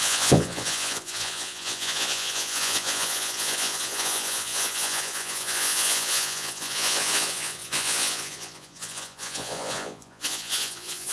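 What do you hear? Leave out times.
Clear plastic wrapping crinkling and rustling without a break as it is pulled and crumpled off a sheathed knife.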